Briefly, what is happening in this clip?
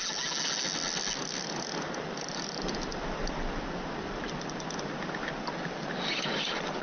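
Spinning reel's drag buzzing as a large catfish pulls line off.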